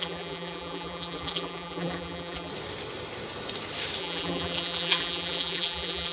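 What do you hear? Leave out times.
Food sizzling steadily in a frying pan while it is stirred, with a few sharp clinks of a utensil against the pan.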